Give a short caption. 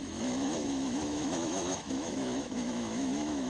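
Beta RR enduro motorcycle engine revving up and down over and over under throttle on a rough, rocky trail.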